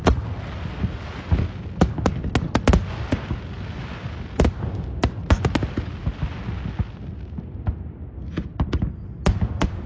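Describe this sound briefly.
Aerial firework shells bursting in rapid, irregular succession: a dense run of sharp bangs and booms over a continuous low rumble.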